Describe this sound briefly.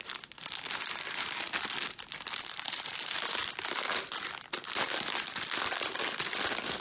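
Clear plastic bags crinkling and rustling irregularly as hands open a pack of small bags of diamond painting drills and handle it.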